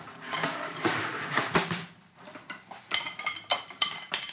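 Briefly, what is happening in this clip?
Small plastic anatomical skeleton model being handled, its loose bones and joints clicking and rattling as its arm is turned at the shoulder.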